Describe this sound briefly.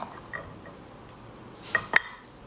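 Eating a cooked lobster claw: wet biting, chewing and sucking at the meat, with scattered small clicks and crackles.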